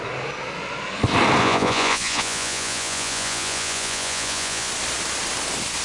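A small solid-fuel rocket motor (ammonium perchlorate composite propellant), a 1/10-scale test motor static-fired nozzle-up, lights about a second in with a sudden loud start. It then burns steadily with an even, loud rushing hiss.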